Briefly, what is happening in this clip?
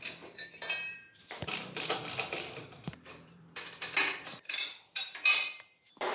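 Metal parts clanking and tools working as a sprocket hub and bearing housing are fitted onto a steel axle, in short separate bursts.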